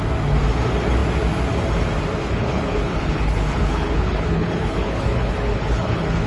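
Steady low rumble of city street traffic, with buses passing, heard from a Hong Kong tram standing at a stop.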